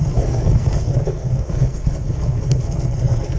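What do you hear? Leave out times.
Wind buffeting and steady low rumble from a camera mounted on the handlebars of a cyclocross bike riding a bumpy dirt trail, with scattered knocks and rattles from the rough ground.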